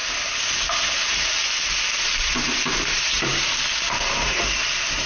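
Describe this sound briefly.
Raw shrimp sizzling in hot oil in a frying pan just after being dropped in, with scattered light clicks.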